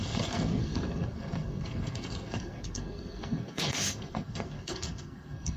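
A Bostitch pneumatic narrow-crown stapler fires once, about four seconds in: a sharp shot driving a 20 mm staple through the MDF back panel into the shelf carcass.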